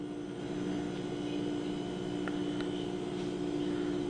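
A steady low hum in the room, with a few faint ticks about a second and two and a half seconds in.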